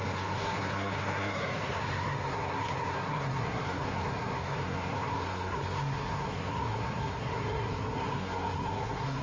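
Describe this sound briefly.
Tractor engine running steadily while the tractor works through mud.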